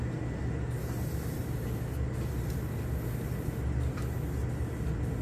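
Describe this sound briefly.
A steady low mechanical hum fills the room.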